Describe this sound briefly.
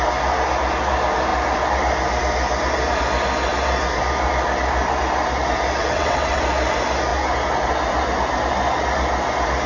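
Handheld hair dryer with a comb attachment blowing steadily, with a thin steady whine from its motor. It is drying melting spray on a lace wig's hairline.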